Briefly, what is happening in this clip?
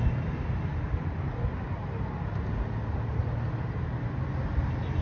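Road traffic: a steady wash of car engines and tyres on the street.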